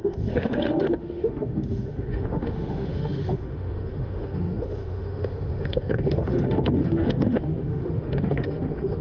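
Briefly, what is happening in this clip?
Underwater sound picked up inside an aquarium tank: a steady low rumble with irregular gurgling bursts of scuba regulator exhaust bubbles.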